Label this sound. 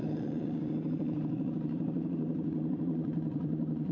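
car engine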